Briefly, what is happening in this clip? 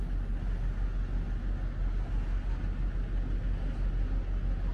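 Heavy engine or machinery rumbling steadily with a fast, even throb.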